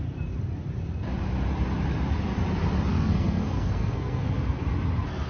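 Street traffic noise: a steady low rumble of passing cars, changing abruptly a little over a second in and slightly louder after.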